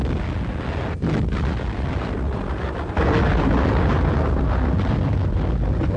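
Heavy artillery battery firing a salvo: several sharp blasts in quick succession over a continuous deep rumble, the loudest about three seconds in.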